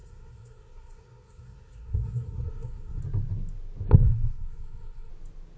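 A fox squirrel moving about right at the trail camera: close-up scuffling and bumping for about three seconds, with one sharp knock a little after four seconds in.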